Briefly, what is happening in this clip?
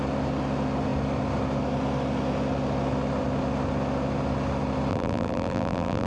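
BMW R 1250 GS boxer-twin engine pulling away and accelerating hard.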